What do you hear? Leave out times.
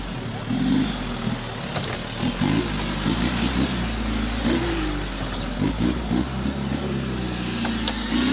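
Off-road trial buggy's engine revving up and down in repeated bursts as it climbs over dirt obstacles.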